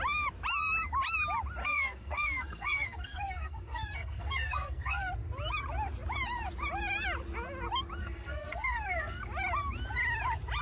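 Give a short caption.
A litter of young puppies whimpering and crying, many short rising-and-falling cries overlapping, over a steady low rumble.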